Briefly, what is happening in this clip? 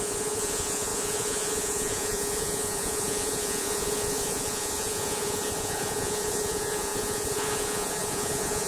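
Steady din of machinery in a steel rebar mill hall.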